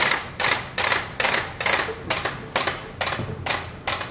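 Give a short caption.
Telegraph keys tapped by fingers, each press a sharp metallic click.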